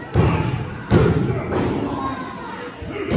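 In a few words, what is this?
wrestling ring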